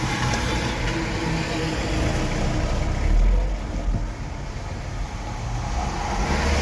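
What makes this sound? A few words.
vehicle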